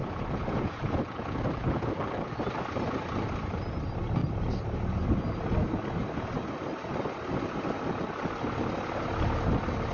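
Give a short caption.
Tractor engine running steadily as the tractor fords a muddy, fast-flowing river, with water rushing and splashing around its front tyre.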